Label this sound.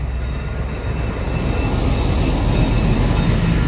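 train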